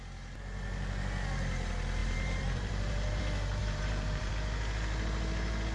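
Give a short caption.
Kubota compact cab tractor's diesel engine working the front loader.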